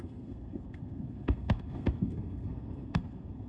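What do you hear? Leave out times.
Aerial fireworks shells bursting over water: a string of sharp booms.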